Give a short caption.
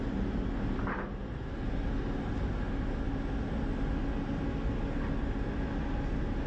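Ship's machinery running with a steady drone and a constant low hum, with a few faint clanks now and then.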